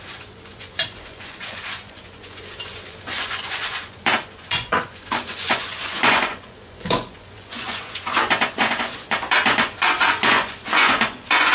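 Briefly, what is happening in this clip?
Metal kitchen tongs clicking and clinking as roasted veal bones and onion are lifted off a foil-lined baking tray and dropped into a stainless steel pot. Aluminium foil crinkles alongside.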